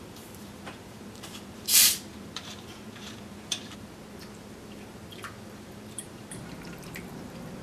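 Cap of a sparkling-water bottle twisted open with one short, loud hiss about one and a half seconds in, followed by scattered faint clicks. Near the end, sparkling water is poured over ice in a glass.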